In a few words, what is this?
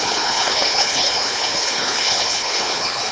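gas torch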